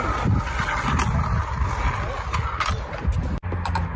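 Stunt scooter wheels rolling on concrete with a steady low rumble, broken by several sharp clacks.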